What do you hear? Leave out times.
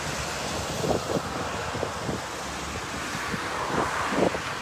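Wind buffeting the microphone in irregular gusts over the steady rush of a shallow, muddy flooding river.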